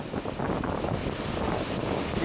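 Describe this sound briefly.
Strong wind buffeting the microphone over the steady rush of a flood-swollen river and water pouring over a low dam's spillway, the wind coming in uneven gusts.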